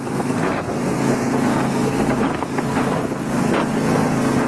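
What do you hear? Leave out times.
Motorboat engine running steadily under way, with wind buffeting the microphone and water rushing past the hull.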